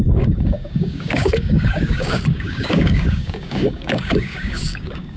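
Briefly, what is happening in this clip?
Small waves slapping and knocking against the hull of a drifting jet ski, with irregular sharp clicks and knocks from fishing gear being handled.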